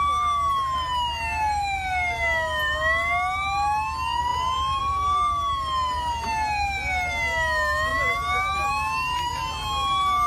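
Several police sirens wailing at once, each rising and falling slowly over a few seconds and out of step with the others, cutting in abruptly, over a steady low rumble.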